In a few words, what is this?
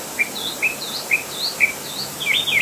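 songbird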